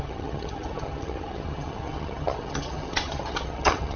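A few light, sharp clicks and taps of an iPhone's casing and small repair tools being handled during disassembly, bunched in the second half, over a faint steady room hum.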